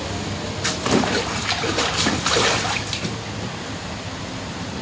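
Shallow water sloshing and splashing in an inflatable paddling pool as a child wades through it: a run of irregular splashes in the first three seconds, then quieter.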